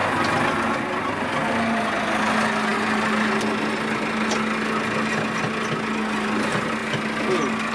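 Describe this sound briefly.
Massey Ferguson tractor's diesel engine running steadily with an even drone, heard from inside the cab while driving.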